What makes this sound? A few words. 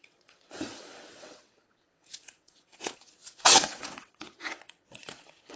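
plastic packaging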